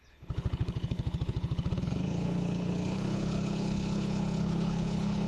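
Small motor scooter engine starting about half a second in, with a fast pulsing beat that smooths into a steady run after a second or so.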